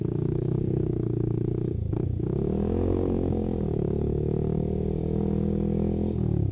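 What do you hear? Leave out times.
Yamaha R15 V3's single-cylinder engine, through an aftermarket exhaust, pulling at low speed. The engine note eases off and picks up again several times as the throttle is closed and reopened.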